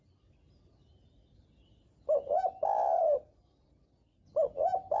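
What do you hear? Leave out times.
Female spotted dove cooing.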